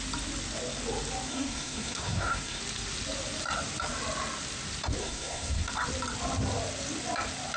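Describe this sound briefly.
Meat, shrimp and vegetables sizzling on a hot griddle tray, with a steady hiss.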